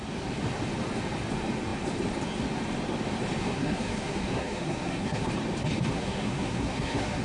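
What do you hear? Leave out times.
Indian Railways express coach running on the track, heard from its open door: a steady rumble of wheels on rail with clickety-clack over the rail joints.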